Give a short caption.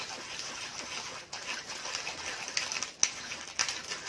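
Hand pepper mill grinding black peppercorns: a steady, dry crunching crackle with many small clicks.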